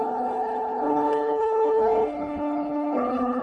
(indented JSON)
{
  "title": "Anholt, Danmark - Church Organ",
  "date": "2012-08-20 10:30:00",
  "description": "The recording is made by the children of Anholt School and is part of a sound exchange project with the school in Niaqornat, Greenland. It was recorded using a Zoom Q2HD with a windscreen.",
  "latitude": "56.70",
  "longitude": "11.54",
  "altitude": "10",
  "timezone": "Europe/Copenhagen"
}